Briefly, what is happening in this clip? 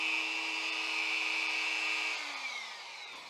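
Dremel 4300 rotary tool spinning a metal cut-off disc on its EZ Lock mandrel, running free at high speed with a steady whine.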